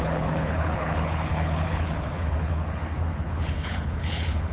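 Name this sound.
vehicle engine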